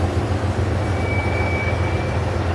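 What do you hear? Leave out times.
BNSF domestic intermodal train's cars rolling past, a steady low rumble of wheels on rail.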